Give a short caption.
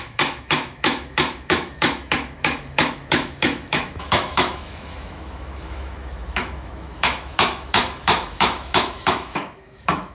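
Wooden mallet striking a carving chisel into a wooden kündekari panel.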